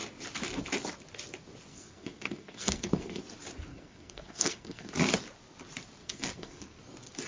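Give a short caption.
Paper sheets rustling and crinkling faintly as a young kitten crawls over them, in irregular bursts with light clicks.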